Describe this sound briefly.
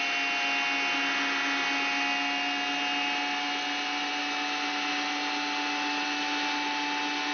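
Cadence Orbit Colors 400 W stand mixer running at maximum speed while whisking egg whites.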